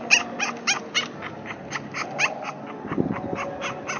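French bulldog puppies squeaking and whimpering, a quick run of short, high squeaks several times a second.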